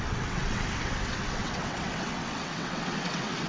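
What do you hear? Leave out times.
Steady low background rumble.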